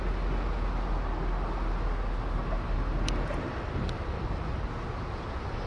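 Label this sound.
ambient noise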